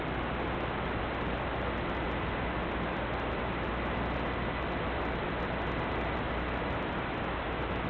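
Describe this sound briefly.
Steady loud hiss of static from the FPV video receiver's audio channel, recorded straight from the goggles, with a faint steady thin tone running through it.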